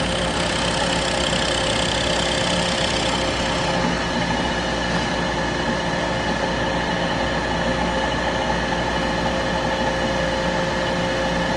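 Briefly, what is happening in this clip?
Drill press running as a Forstner bit bores wheel-well holes in hardwood, with a vacuum dust-collection hose sucking at the bit; a steady motor hum and whir.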